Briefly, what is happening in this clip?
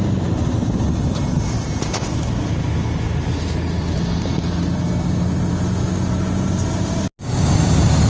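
A car driving at road speed, heard from inside the cabin: steady engine hum with tyre and wind noise.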